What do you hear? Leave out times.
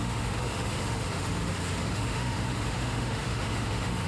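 Triumph TR6's straight-six engine idling steadily with its air cleaners off, while an airflow meter is held over the intakes to check the balance of its twin Zenith Stromberg carburettors.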